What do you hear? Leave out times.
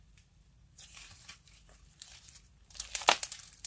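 Sequin-filled slime being stretched, folded and squeezed by hand.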